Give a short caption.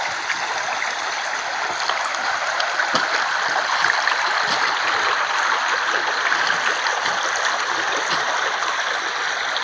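Small forest river running over shallow riffles around a fallen log: a steady rush of flowing water.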